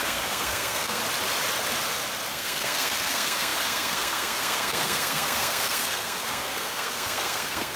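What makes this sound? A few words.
sea waves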